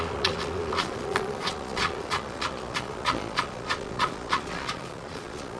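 Ratchet wrench clicking at an even pace of about three clicks a second as it spins the filler plug back into a transfer case, the clicks stopping about four and a half seconds in.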